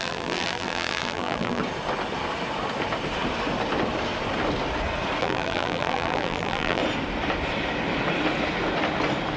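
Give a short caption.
Narrow-gauge steam locomotive DFB 6 'Weisshorn' pulling away with its train.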